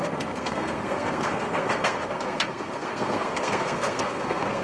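Bolliger & Mabillard giga coaster train climbing the chain lift hill: the lift chain runs with a steady rattle and irregular sharp clicks, under wind noise on the microphone.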